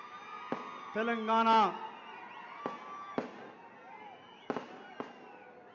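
Firecrackers going off in about six sharp, irregular cracks over the steady noise of a large crowd. A man's voice calls out loudly for a moment about half a second in.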